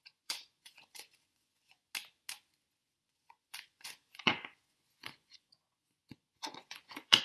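A deck of tarot cards shuffled by hand: a string of short, irregular card slaps and flicks, with a longer rustle about four seconds in. Near the end a card is laid down on a wooden tabletop, the loudest sound.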